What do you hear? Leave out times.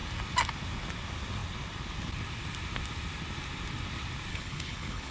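Wood campfire burning, with scattered crackles and pops over a steady low rumble of wind on the microphone.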